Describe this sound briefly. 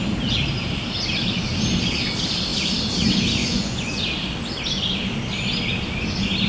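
Woodland dawn chorus: many songbirds chirping and singing at once in a dense, continuous wash, over a steady low background rumble.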